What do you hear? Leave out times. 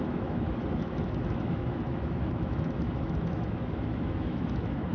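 City bus on the move, heard from inside the cabin: engine drone and road rumble.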